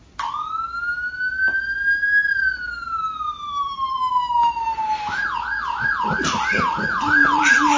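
A siren that starts abruptly: one long wail that rises, then slowly falls, then switches about four and a half seconds in to a fast yelp of roughly three warbles a second.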